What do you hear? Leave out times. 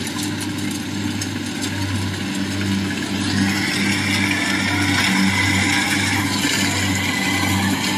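Kubota combine harvester's diesel engine running steadily under load as it cuts and threshes rice: a continuous low hum with a slight regular pulse.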